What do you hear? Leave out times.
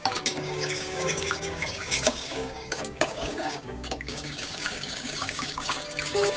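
A metal spoon stirring a thin milk, flour and sugar mixture in a stainless steel pot: liquid sloshing, with a few clinks of the spoon against the pot.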